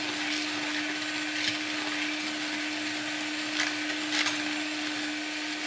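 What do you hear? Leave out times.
Electric hand mixer whipping eggs on its low speed as sugar is poured in gradually.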